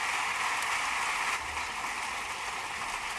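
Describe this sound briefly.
A large audience applauding.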